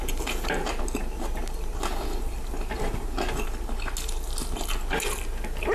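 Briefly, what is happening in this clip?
Close-miked wet chewing and mouth smacking as rice and chicken are eaten by hand, with many small clicks.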